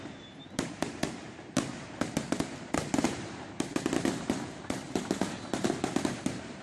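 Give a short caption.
Fireworks going off in rapid succession.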